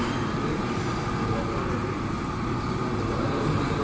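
Small DC motor on a microprocessor trainer board running steadily, turning its slotted disc to the item position selected by button 6, over a steady room hum.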